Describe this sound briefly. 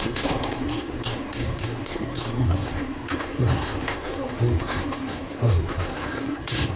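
Steel spoon scraping and clinking against a metal kadhai as thick masala paste is stirred while it fries in oil, cooked until the oil separates. Quick repeated strokes.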